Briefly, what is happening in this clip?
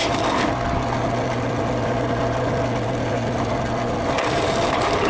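Millrite milling machine's motor running steadily while its drill bit cuts into a metal part, with two bursts of high-pitched cutting noise.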